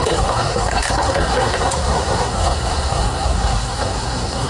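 A few light metal clinks as a pot of cooked rice is handled and taken off the camp stove, over a steady low rumble.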